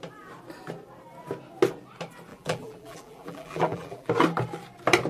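Light knocks and clatters of things being handled on a kitchen work surface: a string of short sharp clicks, coming closer together in the second half.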